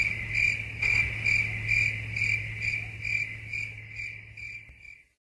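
Cricket-like chirping, evenly spaced at about two short chirps a second, fading out and stopping shortly before the end, over a faint low steady hum.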